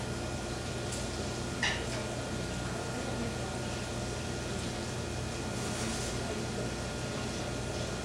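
Steady sizzle of fish searing in a pan over a constant low hum, with one sharp metal clink of a utensil against the pan about one and a half seconds in and a few lighter ticks.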